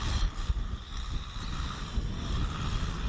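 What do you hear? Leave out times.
A Kubota M6040SU tractor's diesel engine running hard as the tractor churns through deep, sticky mud, with wind buffeting the microphone.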